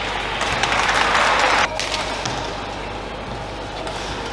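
Sharp cracks of badminton rackets striking the shuttlecock, over the steady hum of an indoor arena. About a second in, a short swell of crowd noise rises and cuts off suddenly, followed by two quick hits half a second apart.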